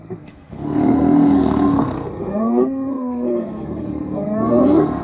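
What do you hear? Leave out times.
A lion roars and snarls at spotted hyenas, which answer with cries that bend up and down in pitch.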